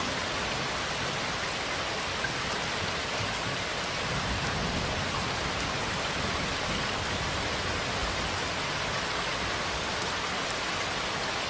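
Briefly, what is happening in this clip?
Steady heavy rain.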